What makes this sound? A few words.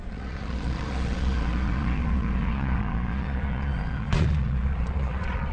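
explosion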